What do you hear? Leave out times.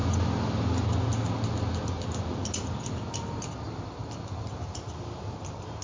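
Light metallic clicks and ticks of a screwdriver tip pushing the spring-loaded carbon brushes in their brass holders on an electric power steering motor's new brush plate, checking that the brushes move freely.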